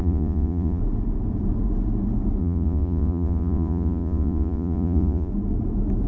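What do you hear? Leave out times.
Car driving, heard from inside the cabin.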